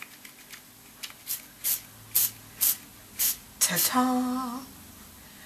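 Short hissing puffs from a pump spray bottle of homemade spray paint, about five in a little over two seconds, then a woman briefly hums a steady note.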